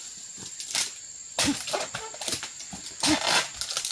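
Oil palm fronds being cut off with a long-handled pruning blade: a run of about five sharp chopping strikes. A longer rustling crash of cut frond comes a little past the middle.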